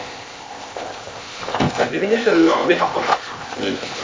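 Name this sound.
door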